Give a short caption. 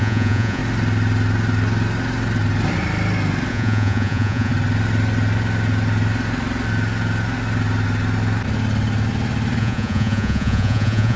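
Keeway SR250's 223 cc single-cylinder engine running through its stock exhaust in neutral: a steady idle.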